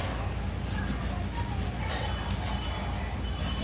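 Pencil scratching on paper as a drawing is sketched, in quick clusters of strokes about a second in and again near the end, over a steady low background hum.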